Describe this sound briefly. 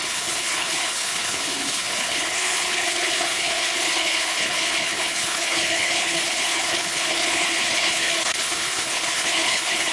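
Brushed micro quadcopter's motors and propellers whining steadily, the pitch dipping and climbing back briefly a few times as the throttle changes.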